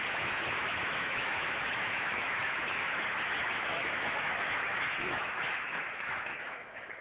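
Audience applauding in a large lecture hall after a thermite demonstration. The applause is steady, then fades away over the last couple of seconds.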